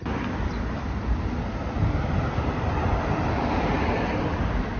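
Steady rushing street noise of road traffic, swelling slightly through the middle.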